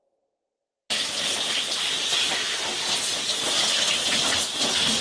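Shower running from a handheld shower head, water spraying and spattering in a steady hiss. It cuts in abruptly about half a second in, after a moment of silence.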